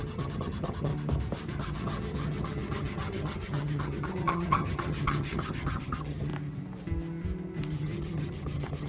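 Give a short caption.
A damp cloth rubbed briskly back and forth over an oil-finished oak parquet floor, scrubbing off dried coffee stains, in a continuous scratchy rubbing.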